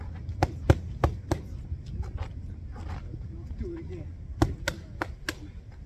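Boxing gloves smacking focus mitts: two quick combinations of four sharp punches each, one about half a second in and another near the end.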